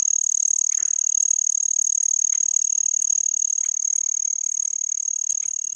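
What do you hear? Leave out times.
Crickets trilling in one steady, high-pitched continuous chorus.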